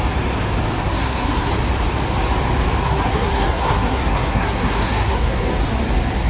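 Steady road traffic noise from a busy multi-lane expressway, with a passing vehicle swelling a little around the middle.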